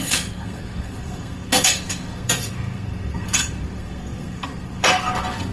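Steel spoon clinking against a steel plate and a kadhai while chopped coriander is spooned into the curry: a handful of separate sharp taps, with a longer scrape about five seconds in.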